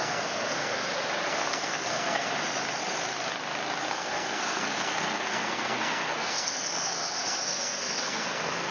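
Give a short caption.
Go-kart engines running hard on an indoor track.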